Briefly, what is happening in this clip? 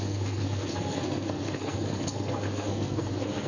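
Electric rotary chicken plucker running: a steady motor hum with the drum spinning and rattling as a chicken tumbles against the rubber plucking fingers.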